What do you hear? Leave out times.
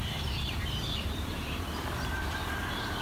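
Outdoor ambience of many small bird chirps over a steady low rumble.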